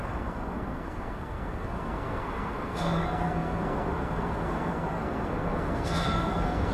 On the Creek under 35W - Bridgesounds
The recent bridge expansion over Minnehaha Creek, played by the traffic above, rings regularly and resonates deeply.